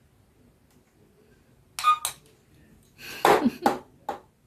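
Hard plastic toy pieces clinking and knocking together as they are handled: one brief ringing clink about two seconds in, then a louder cluster of clacks and knocks over the next second or so.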